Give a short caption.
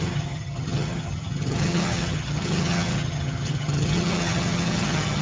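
Honda Pridor motorcycle's small single-cylinder engine idling steadily through its stock exhaust silencer, just after being kick-started.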